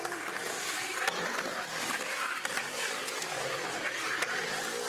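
Skateboard wheels rolling and carving around a concrete bowl: a continuous rolling roar that rises and falls with the skater's speed, with a few sharp clicks scattered through it.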